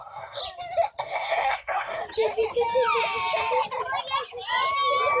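Several children's voices talking and calling out at once, overlapping, with some high voices sliding up and down in pitch.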